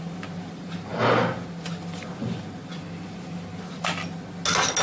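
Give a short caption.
Pieces of green banana and vegetables handled and set into a glass baking dish around a raw chicken: a few light clicks and a soft rustle.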